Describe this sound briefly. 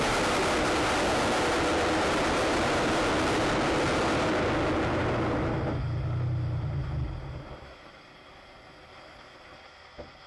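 Drag race car heard from inside its cabin: engine and rushing noise very loud and overloading the microphone.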